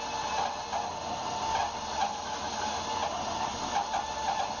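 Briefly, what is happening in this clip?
Rikon bandsaw running and resawing a block of wood with a half-inch, 4-tooth-per-inch Timber Wolf blade, a steady motor-and-blade drone with the rasp of the teeth working through the wood. The blade is cutting slowly.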